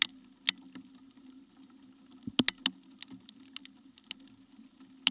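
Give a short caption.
Rain falling, picked up by a trail camera: irregular sharp ticks of single drops hitting close to the microphone, a few much louder than the rest, over a steady low hum.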